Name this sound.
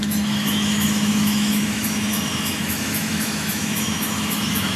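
electric motor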